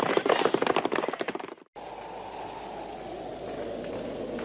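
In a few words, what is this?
cricket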